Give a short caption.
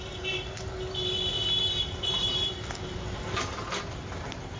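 Steady rumble of road traffic, with a few sharp clicks and some thin high-pitched tones that come and go.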